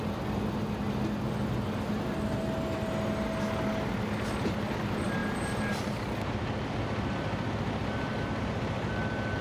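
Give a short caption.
Steady, loud engine noise from heavy rescue vehicles and equipment running at a crash extrication.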